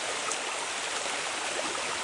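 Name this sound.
creek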